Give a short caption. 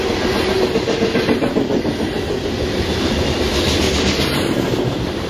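Coal cars of a unit coal train rolling past on steel wheels: a continuous rumble with a steady hum beneath and fine rapid clicking from the wheels.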